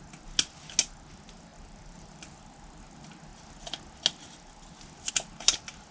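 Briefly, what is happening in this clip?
Light, scattered clicks and taps of a plastic fuel filter housing cap being handled, about ten in all.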